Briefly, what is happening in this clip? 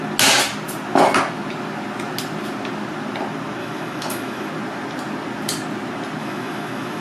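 Scattered sharp clicks and knocks as a knife and cooked mud crab shells strike a steel tray, over a steady background noise.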